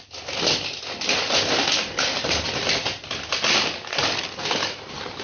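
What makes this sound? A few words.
gift wrapping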